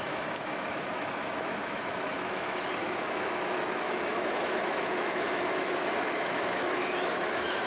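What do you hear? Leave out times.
Diesel engines of an asphalt paver and roller running steadily.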